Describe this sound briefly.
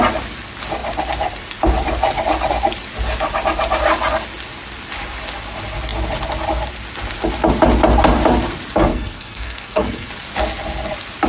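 Beaten eggs frying in plenty of hot oil in a frying pan, sizzling steadily. A plastic spatula scrapes and taps against the pan as the omelette is flipped, cut into pieces and lifted out.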